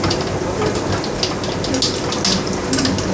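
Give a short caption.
Scattered light clicks and taps of small objects being handled, over a steady hiss and hum.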